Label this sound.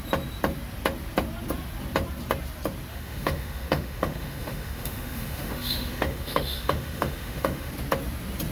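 cleaver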